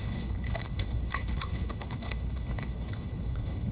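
Laptop keyboard keys being typed, faint and quick, as a short command is entered. A run of light key clicks over the first couple of seconds, then just a few soft taps.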